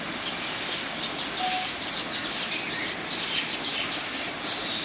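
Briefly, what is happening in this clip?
Small birds chirping and twittering in quick, repeated high calls over a steady background hum.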